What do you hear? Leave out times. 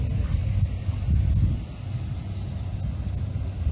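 Wind buffeting the microphone.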